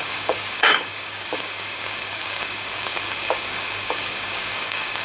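Plates and cutlery clinking at a dining table: one sharp clink about a second in and a few fainter clicks, over the steady hiss and low hum of an old film soundtrack.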